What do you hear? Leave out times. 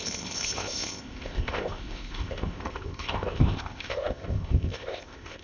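Spinning reel being cranked to wind in line, with wind buffeting the microphone and small knocks.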